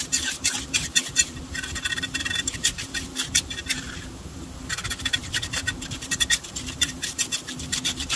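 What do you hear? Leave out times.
Trowel scraping and spreading freshly poured wet concrete in a garage floor patch: repeated irregular rasping strokes with short pauses, over a steady low hum.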